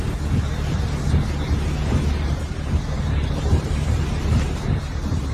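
Wind buffeting a phone microphone: a steady, loud low rumble with a noisy rush over it.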